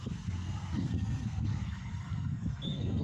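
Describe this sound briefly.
Low rumble of wind and handling noise on a handheld microphone.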